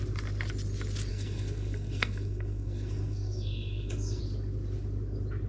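A few light clicks and ticks from gloved hands handling small plastic brake-bleed parts, and a short bird chirp about halfway through, over a steady low hum.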